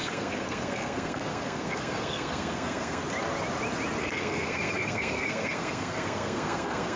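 Mute swan cygnets peeping: short, high calls scattered throughout, with a quick run of them in the middle, over a steady background hiss.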